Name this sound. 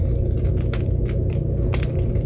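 puzzle cube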